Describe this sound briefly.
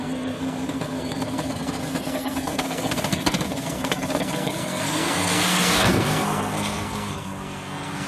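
Two no-prep drag cars launching off the line and racing down the track, engines at high revs, climbing in pitch.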